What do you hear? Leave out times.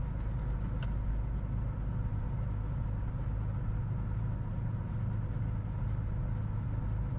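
Semi truck's diesel engine running steadily at low speed, heard from inside the cab as a constant low rumble.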